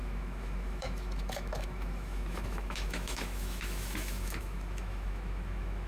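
Light clicks and taps of small objects handled on a glass tabletop: one about half a second in, then a cluster in the middle, over a steady low hum.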